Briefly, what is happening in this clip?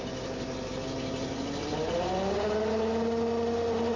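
Boom truck engine idling.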